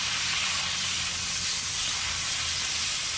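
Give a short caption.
Oxy-fuel cutting torch cutting through steel plate.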